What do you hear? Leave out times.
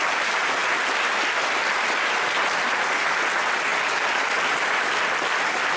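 Large audience applauding, a dense steady clapping throughout.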